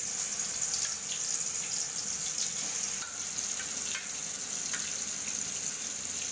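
Curd-marinated mutton pieces frying in hot oil in a kadhai: a steady sizzling hiss with scattered small pops and crackles as the wet marinade meets the oil.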